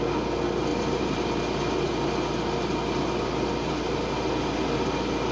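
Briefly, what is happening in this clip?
ATV-towed wood chipper's engine running steadily at speed with no branch being fed, an even mechanical drone.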